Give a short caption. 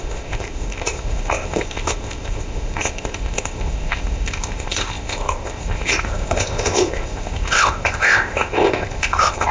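A person chewing and biting spicy braised beef feet, with wet, sticky mouth clicks and bits of crunching coming thick and irregular throughout.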